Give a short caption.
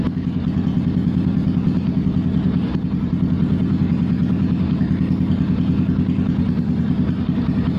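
Yamaha motorcycle with an aftermarket slip-on silencer idling steadily, a fast even exhaust beat with no revving, played for a sound check of the exhaust.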